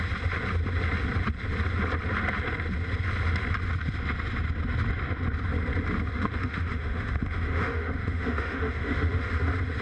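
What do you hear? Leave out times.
Snowboard base sliding and scraping over snow, heard from a camera mounted on the board itself: a continuous rough hiss over a low rumble, with snow spraying against the camera.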